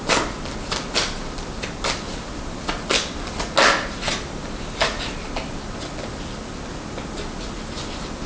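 A deck of tarot cards being shuffled by hand, overhand, giving soft irregular clicks and slaps about two a second. The loudest slap comes about halfway through, and the clicks thin out over the last few seconds.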